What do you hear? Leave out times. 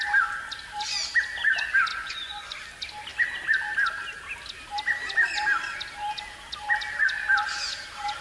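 Birds calling.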